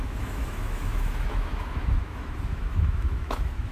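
Outdoor street ambience while walking: a low, uneven rumble, with one sharp click a little before the end.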